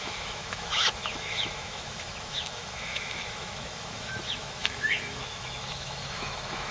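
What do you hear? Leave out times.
Open-air pasture ambience: scattered bird chirps and insect noise over a steady hiss, with a few sharp ticks and knocks.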